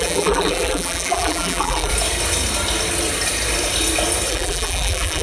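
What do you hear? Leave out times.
Running water.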